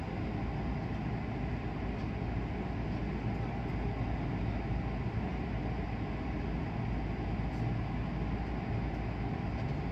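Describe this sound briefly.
Steady cabin noise of an Airbus A220 airliner in flight: a dense, low rush of engine and airflow noise with no rhythm.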